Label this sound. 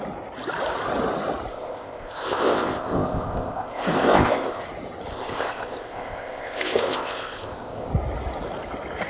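waves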